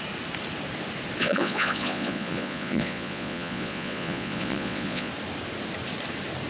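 River water trickling and sloshing against a small boat. Sharp knocks come just under one and a half seconds in and about two and a half seconds in, and the first is the loudest.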